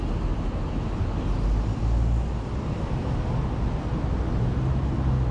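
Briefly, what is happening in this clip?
Street traffic.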